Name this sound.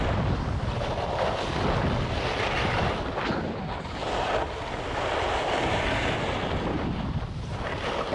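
skis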